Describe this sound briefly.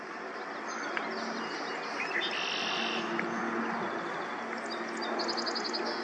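Open-air ambience fading in: small birds chirping and trilling over a steady low drone.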